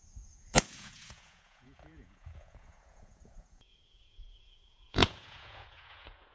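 Two rifle shots about four and a half seconds apart, each a sharp crack followed by about a second of echo rolling away. A thin, steady, high insect buzz runs underneath.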